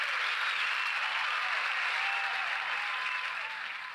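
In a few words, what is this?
crowd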